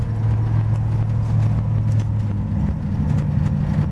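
Gen III Hemi V8 in a 1928 Dodge rat rod running as the car is driven, heard from inside the cab: a steady low engine note that rises in pitch about three seconds in.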